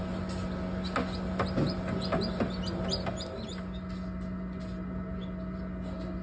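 Newly hatched chick peeping inside an egg incubator: a quick string of short, high, downward-sliding peeps for about three seconds, starting about half a second in, over a steady low hum.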